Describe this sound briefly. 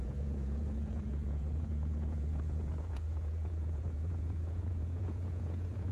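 Chevrolet S10 pickup's stock four-cylinder engine driven hard, a deep steady drone.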